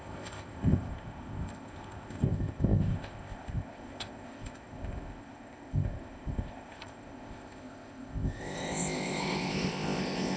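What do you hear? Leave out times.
Airbus H125 (Esquilo B3) helicopter being started from cold.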